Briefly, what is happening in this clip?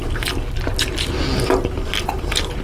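Close-miked eating sounds: wet squelching as rice and oily chicken curry are mixed by hand on a steel plate, with chewing and lip smacks in many short, irregular clicks.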